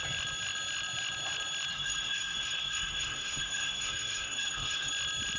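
Electric warning bell ringing continuously with a rapid, even stroke, of the kind used at railway crossings and stations. A few faint low thuds sound underneath.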